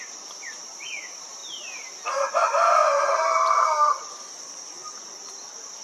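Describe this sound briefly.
Steady high-pitched insect chorus.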